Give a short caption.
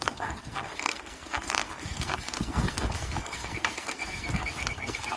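Horse's hooves moving over the ground: a run of light, irregular thuds and clicks.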